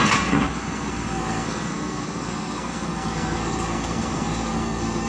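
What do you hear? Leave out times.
Tata Hitachi excavator's diesel engine running steadily under work.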